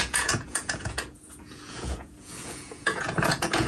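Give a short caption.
Small metal screws being handled and set by hand into the bolt holes of a chainsaw's crankcase halves: a run of light clicks and small rattles.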